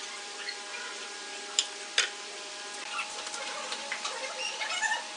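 Wood glue being spread along a pine board's edge with a flat wooden stick: scattered small squeaky scrapes, with two sharp knocks about two seconds in.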